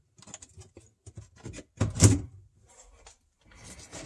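Plastic clicks and rattles as a refrigerator evaporator fan motor and its wires are pulled out of the plastic fan shroud, with a louder clatter about two seconds in and a short scraping near the end.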